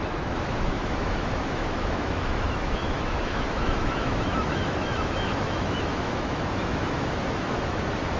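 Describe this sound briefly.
Sea surf washing steadily against a rocky, shingle shore.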